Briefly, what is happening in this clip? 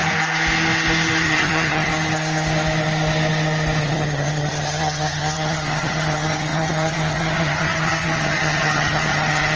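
Electric orbital sander running steadily, its pad pressed against a plastic mold full of wet concrete, vibrating the mold to work air bubbles out of the concrete.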